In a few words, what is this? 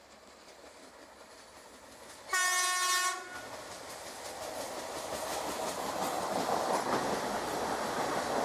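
diesel railcar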